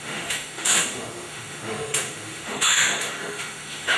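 Several short knocks and scuffs, the loudest a little under three seconds in, over a faint steady hum.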